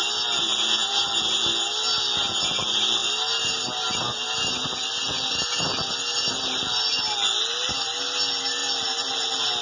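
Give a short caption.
Angle grinder with a 24-grit carbide disc grinding down a ridge on the face of a rough-sawn wooden board. It runs steadily, with a whine that dips and wavers as the disc is pressed into the wood.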